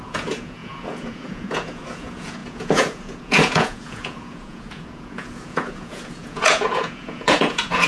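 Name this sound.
handling items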